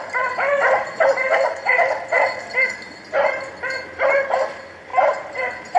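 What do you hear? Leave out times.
Rabbit hounds baying as they run a rabbit's trail.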